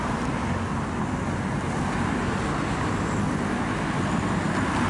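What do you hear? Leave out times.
Heavy road traffic on a multi-lane highway.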